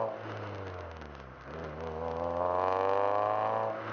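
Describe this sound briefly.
Car engine heard at its titanium exhaust tip, idling and blipped up several times.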